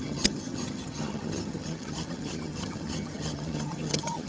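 A knife shaving thin curls off a stick of resinous pine fatwood (Kienspan), in quick repeated scraping strokes about three to four a second, with a couple of sharper clicks of the blade on the wood.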